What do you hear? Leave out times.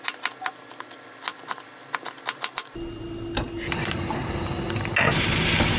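Kitchen scissors snipping kimchi in a ceramic mug.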